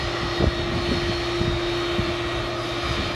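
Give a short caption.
Boeing 767 airliner's twin jet engines running steadily as the aircraft rolls along the runway, a continuous rumble with a steady hum and whine.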